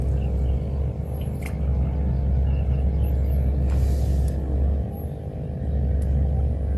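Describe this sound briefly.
Steady low outdoor rumble with a constant faint hum underneath.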